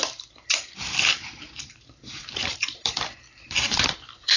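Eating snow crab legs in sauce: a string of short, wet chewing and biting sounds with a few sharper crunches, as crab shell is picked apart by hand.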